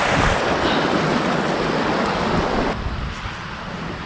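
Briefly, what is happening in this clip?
Rushing water of a fast-flowing rocky stream, a steady hiss, with low wind buffeting on the microphone.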